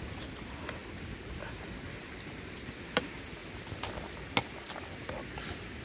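Open wood fire crackling under a pot at the boil, a steady low rush broken by scattered sharp pops, the two loudest a little past the middle.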